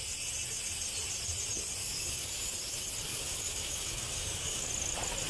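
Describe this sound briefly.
Insects chirping in dense forest.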